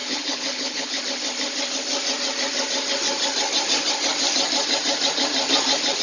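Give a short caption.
A 5 hp single-plunger car-wash pump, belt-driven by an electric motor, running steadily with a low hum and a rapid, even pulsing.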